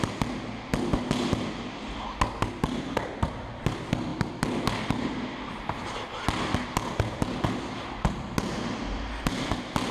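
Boxing gloves smacking into focus mitts in rapid combinations: sharp slaps in quick flurries of several punches, broken by short pauses.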